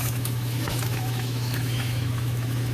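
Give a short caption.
Maestri House electric milk frother running its magnetic whisk with a quiet, steady low hum.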